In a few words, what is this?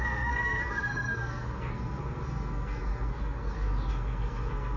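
rooster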